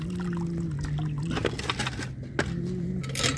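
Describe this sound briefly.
Water sloshing and trickling as cut fish pieces are washed by hand in a steel bowl of water.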